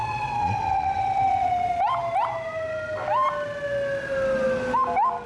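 Police car siren: it winds up sharply into a wail that slowly falls in pitch, with short upward whoops laid over it and a run of quick chirps near the end.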